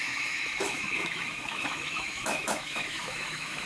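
Scuba divers' exhaled air bubbling from their regulators, picked up by a camera underwater: a steady crackling, bubbling wash with two short, louder bubble bursts a little past halfway.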